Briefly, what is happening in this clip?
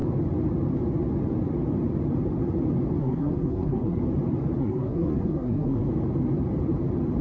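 Steady in-flight cabin drone of a Boeing 737-800: its CFM56-7B engines and the rush of air along the fuselage, a loud, even low rumble that does not change.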